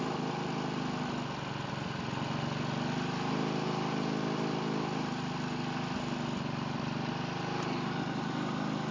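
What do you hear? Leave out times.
Honda HR215 lawn mower's single-cylinder four-stroke engine running steadily, freshly pull-started.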